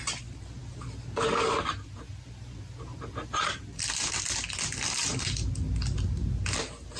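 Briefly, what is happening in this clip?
Keyboard packaging being unboxed by hand.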